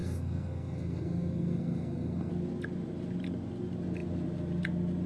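A motor running steadily with a low, even hum throughout. Over it, a brief wet hiss near the start and a few faint clicks about two and a half and four and a half seconds in fit a bite into a juicy tomato being chewed.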